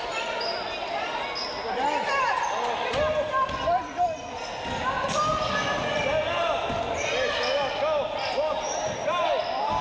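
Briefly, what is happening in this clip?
Basketball game in a large gym: a basketball being dribbled and bouncing on the hardwood court, sneakers squeaking in many short chirps, and spectators and players calling out, all echoing in the hall.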